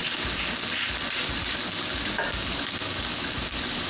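Chopped chicken sisig sizzling on a hot sizzling plate over high heat, with steady hissing and small crackles. A short falling squeak comes about halfway through.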